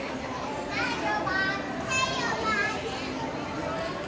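Young children's voices and crowd chatter in a busy public space, with high-pitched children's calls about a second and again about two seconds in.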